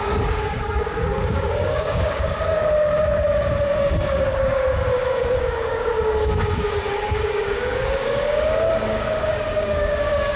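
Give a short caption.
Outdoor tornado warning siren wailing.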